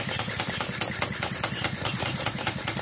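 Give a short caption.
Handmade brass vacuum-operated model engine running steadily.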